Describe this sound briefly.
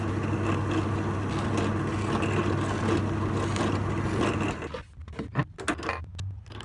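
Bench drill press running steadily while drilling and countersinking screw holes in a melamine-faced chipboard board.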